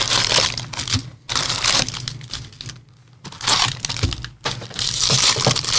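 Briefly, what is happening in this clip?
Foil trading-card pack wrappers being torn open and crinkled by hand.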